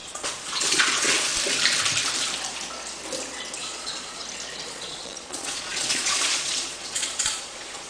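Tap water running into a glass hookah base and sloshing around inside it as it is rinsed of vinegar over a stainless steel sink, loudest in the first few seconds, with a couple of light knocks.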